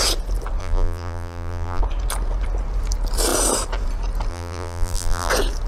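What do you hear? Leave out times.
Close-miked eating sounds: wet chewing, biting and lip smacking on braised meat on the bone, with several louder moments scattered through, over a steady low hum.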